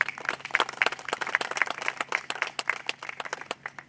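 A small seated audience clapping in welcome, a dense patter of separate hand claps that starts just after the invitation and dies away shortly before the end.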